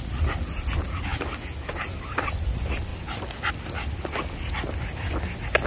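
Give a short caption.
Two small leashed dogs out walking: quick, irregular steps and scuffs on an asphalt path, with small dog noises, over a steady low rumble.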